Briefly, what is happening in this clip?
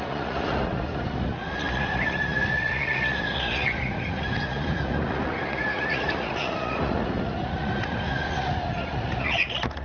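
Electric Sodi RTX kart at speed: the electric motor's whine rises and falls with every corner over a rough rumble of the chassis on the track, with tyres squealing in the turns.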